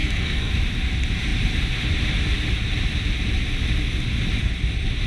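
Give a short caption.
Steady wind rush over the microphone of a camera riding on a moving motorcycle, with the motorcycle's engine and road noise underneath as a constant rumble and hiss.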